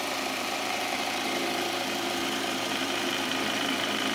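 Black+Decker KS900EKX 600 W pendulum jigsaw running steadily while cutting through plywood, getting slightly louder near the end.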